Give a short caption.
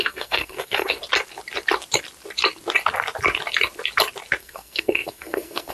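Close-miked chewing of grilled lamb meat: a steady run of wet smacking and small crackling clicks of the mouth.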